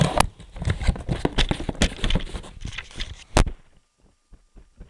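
Close handling noise of a cardboard box and its packaging: rustling with many sharp taps and knocks. A loud knock comes about three and a half seconds in, and after it only faint ticks remain.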